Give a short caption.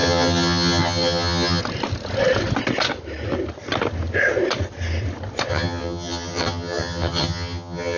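Mountain bike being ridden over rough cross-country trail: wind rumbling on the microphone, with many sharp knocks and rattles from the bike over the ground.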